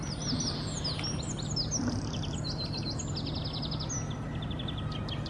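Several small songbirds singing and chirping together, with rapid trills of repeated high notes and quick sweeping calls, over a steady low background noise.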